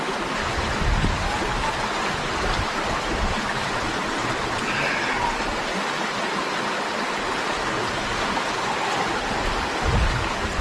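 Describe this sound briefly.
Partly iced-over mountain creek flowing steadily, a constant rush of water.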